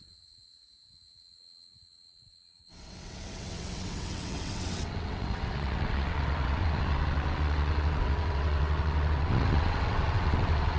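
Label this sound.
truck engine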